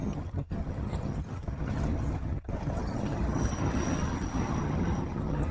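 City road traffic: a steady, heavy low rumble of vehicles running past, swelling about halfway through, with faint thin high-pitched tones over it.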